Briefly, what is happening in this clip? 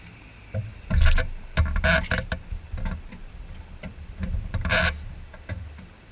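Mazda MX-5 Miata driving with its top down: a low engine and road rumble with wind noise over the open cockpit.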